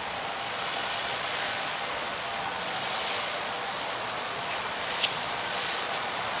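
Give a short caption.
A dense chorus of insects shrilling steadily at a high pitch, without a break.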